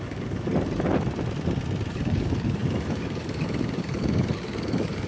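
Motorboat engine running steadily under way, a low rumble mixed with wind buffeting the microphone.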